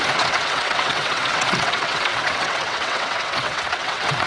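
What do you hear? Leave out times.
Steady rain falling, with scattered louder drips and taps.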